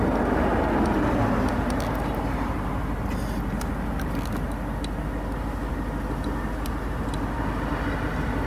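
Steady low outdoor background rumble, with a few faint light ticks over it.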